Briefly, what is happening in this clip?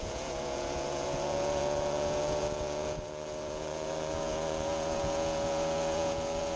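Vintage moped's small two-stroke engine running under way.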